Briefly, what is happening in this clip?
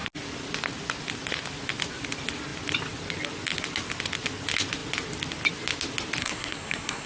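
Wood campfire crackling, with irregular sharp pops over a low, steady rush of flame.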